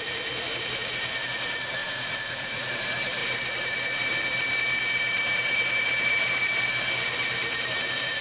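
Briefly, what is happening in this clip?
Band saw running with a narrow 1/8-inch blade, cutting a circle in dense melamine-faced board as the workpiece is turned on a pivot circle-cutting sled. It is a steady high whine, with one tone wavering slowly in pitch as the feed changes.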